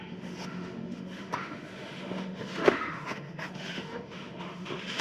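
Cardboard shipping box being opened and handled by hand: flaps rustling and scraping, with a few sharp knocks, the loudest about halfway through, and crinkling plastic wrap near the end. A steady low hum runs underneath.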